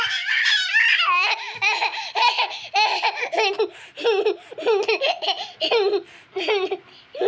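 A toddler laughing hard: a long high squeal at the start, then bursts of laughter about twice a second.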